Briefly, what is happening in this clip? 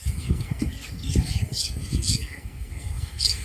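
Birds chirping in short, scattered calls over a low, uneven rumble.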